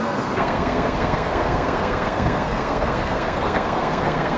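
Small mountain stream running steadily.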